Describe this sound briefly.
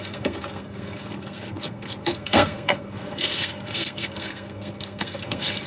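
Kitchen clatter of cookware and utensils: scattered knocks and clinks.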